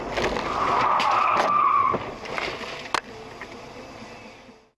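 Car collision heard from inside a car through its dashcam: tyres squeal under hard braking for about a second and a half, with several sharp knocks of contact. The loudest knock comes about three seconds in, and the sound cuts off near the end.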